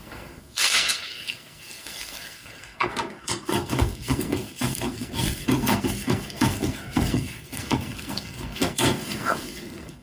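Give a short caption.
Screwdriver and gloved hands working the screws of an 80 mm rear system fan in a desktop PC's steel chassis: irregular small clicks, taps and rattles of screws, tool and fan against sheet metal, with brief pauses.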